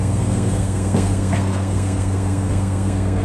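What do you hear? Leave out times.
Class 142 Pacer diesel railcar heard from inside the passenger saloon, its underfloor diesel engine droning steadily under power with an even pulsing beat.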